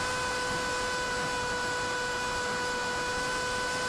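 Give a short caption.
Brushless outrunner motor (Sunnysky 2204 2300kv) spinning a 6045 propeller at a nearly constant throttle, recorded by a camera strapped to the wing. It makes a loud, steady-pitched whine with a steady hiss underneath.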